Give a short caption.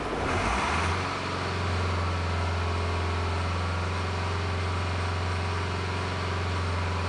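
Subaru 2.0 boxer diesel (flat-four turbodiesel) engine held at a steady fast idle of about 2500 RPM, which is the test speed for an exhaust back-pressure check at the diesel particulate filter.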